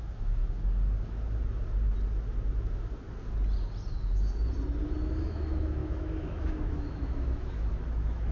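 Outdoor city-park ambience: a steady low rumble, with a faint hum joining in the middle and a few faint high bird chirps around the same time.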